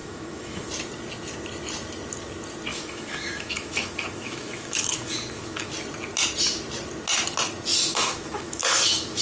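A person chewing a mouthful of fried instant noodles close to the microphone. It is quiet for about the first half, then a run of sharp wet clicks and smacks follows, the loudest near the end.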